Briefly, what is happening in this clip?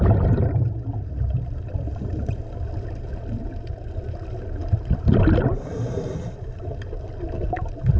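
Scuba diver breathing through a regulator underwater.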